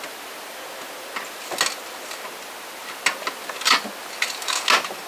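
Scattered sharp metallic clicks from a hand tool working on the metal parts of a CRT monitor, a fastener being worked loose without the right hex bit. About half a dozen irregular clicks, the loudest about four and a half seconds in.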